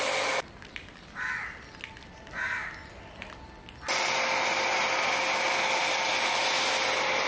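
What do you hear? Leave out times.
Pressure washer spraying snow foam through its lance: a steady hiss of spray over a constant pump-motor hum.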